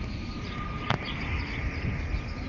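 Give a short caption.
Open-air ambience.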